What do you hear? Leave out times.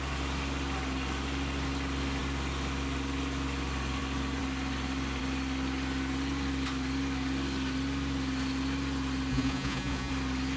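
Kubota B2601 compact tractor's three-cylinder diesel engine running steadily.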